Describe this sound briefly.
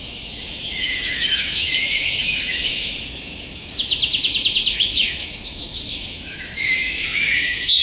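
Songbirds chirping and singing.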